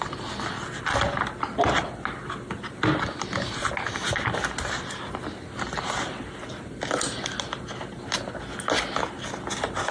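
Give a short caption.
Hard plastic parts of a toy spin-art machine being handled and fitted back together: scattered clicks, knocks and scrapes.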